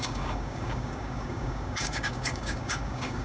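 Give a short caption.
Scattered soft clicks and crackles of takeout food being handled and crunchy fried batter bits being eaten.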